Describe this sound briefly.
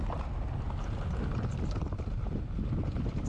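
Mountain bike descending a dirt singletrack: wind buffeting the microphone over tyre noise on dirt and rock, with frequent knocks and rattles from the bike over bumps.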